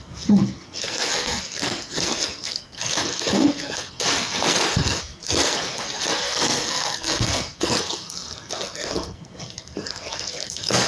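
Shiny foil-like gift wrapping paper crinkling as it is handled and pulled open by hand, in uneven spurts with short pauses.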